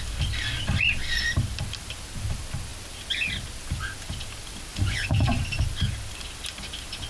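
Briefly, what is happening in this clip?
Close rustling, scratching and soft bumps from cockatiels moving right against the microphone, with a few short chirps from cockatiels in the aviary.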